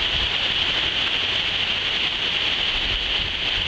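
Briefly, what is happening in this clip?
Waterfall pouring over a dam spillway and rushing through rocky rapids below: a loud, steady rush of water.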